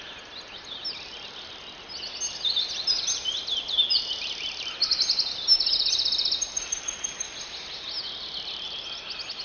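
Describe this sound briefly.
Several songbirds singing at once, with overlapping chirps, whistles and fast trills of repeated notes.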